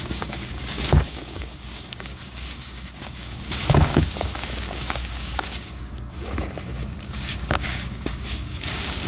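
Molded discs of dry black sand being crushed and crumbled by gloved hands: a steady gritty crunching and trickle of grains, broken by sharp cracks as chunks snap. One crack comes about a second in, a louder double crack around four seconds, and a smaller one near eight seconds.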